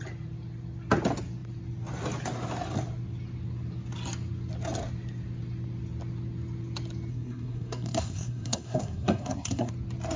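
Irregular metal clinks and scrapes as a 4L80E transmission's clutch drum and snap ring are handled and pried at with a hand tool, over a steady low hum.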